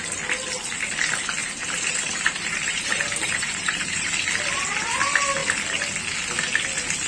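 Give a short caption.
Marinated chicken leg pieces shallow-frying in hot oil in a frying pan: a steady sizzle full of fine crackling.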